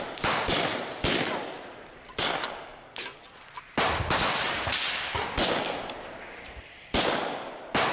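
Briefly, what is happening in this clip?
A firefight of rifle shots, each sharp crack trailing off in a long echo, coming irregularly and several close together at times.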